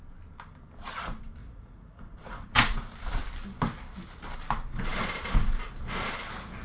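A cardboard hobby box of hockey cards being handled on a glass counter: a few sharp knocks and taps, the loudest about two and a half seconds in, with rustling and tearing of its wrapping.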